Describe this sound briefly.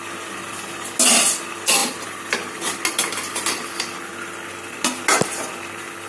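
A metal spatula and a steel plate clinking and scraping against a stainless steel steamer pan while steamed rolls are lifted out: a series of sharp clinks.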